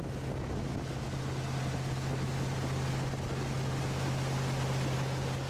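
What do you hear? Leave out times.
Tow boat's engine running at a steady speed, one unbroken drone, with wind buffeting the microphone and water rushing from the wake.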